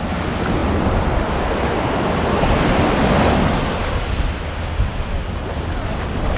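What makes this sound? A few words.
ocean surf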